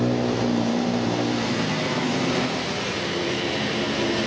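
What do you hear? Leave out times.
A stream of 50 cc two-stroke mopeds and small motorcycles riding past one after another, a mass of buzzing engines. Their pitch rises and falls as each machine revs and goes by.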